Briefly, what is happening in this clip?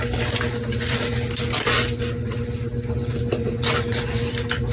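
Fried chicken wings being pulled apart by hand, soft tearing of the meat with crinkling of the paper liner and scattered small clicks and ticks.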